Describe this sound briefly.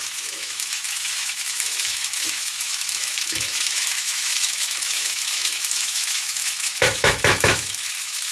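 Spaghetti and scampi sizzling steadily in a frying pan as they are stirred with a spatula.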